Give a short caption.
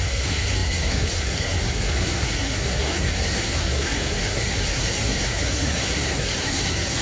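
Twin CFM56-7B turbofan engines of a Boeing 737-800 at takeoff thrust.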